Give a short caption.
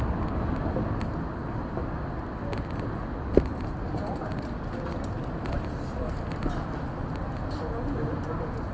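City street ambience.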